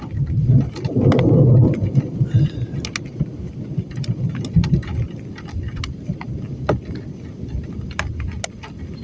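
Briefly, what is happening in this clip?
Raindrops ticking irregularly on a nearby surface.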